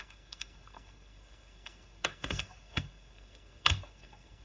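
Plastic CD jewel case being handled and opened: a few faint taps, then a cluster of clicks and rattles about halfway through, and one sharp click, the loudest, about four seconds in.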